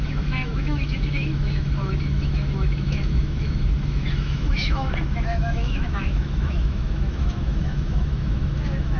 Soundscapes > Indoors
Inside Airplane, Bangkok, Thailand (Feb 20, 2019)
Recording from inside an airplane arriving in Bangkok. Includes engine hum, cabin noise, and muffled announcements.
airplane, ambient, Bangkok, cabin, engine, flight, interior, Thailand, transport, travel